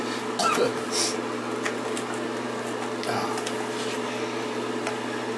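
Steady electrical hum, with faint wet squishing of hands working lather into a dog's soaked coat.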